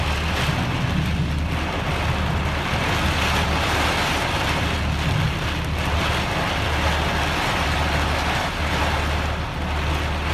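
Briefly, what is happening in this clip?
Torrential rain pouring down onto pavement and standing water, a loud steady hiss.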